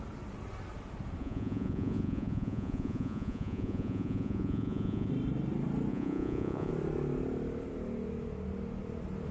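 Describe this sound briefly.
Motorcycle riding in slow, heavy city traffic: a steady rumble of its engine and the surrounding cars and trucks.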